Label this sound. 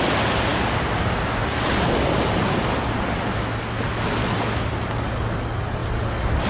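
surf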